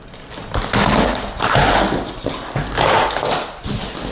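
Cardboard shipping box being cut and opened: three loud tearing, scraping sounds about a second apart as the tape is slit and the flaps are pulled back.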